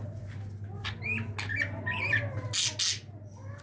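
Budgerigar calling in short, wavering chirps, then giving two loud harsh squawks in quick succession about three seconds in. The owner takes the calling as the male looking for his dead mate.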